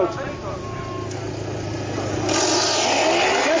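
Two motorcycle engines running at the start line, then revving hard as the bikes launch up a dirt hill-climb slope about two and a half seconds in, with a loud rush of engine noise and roosting dirt.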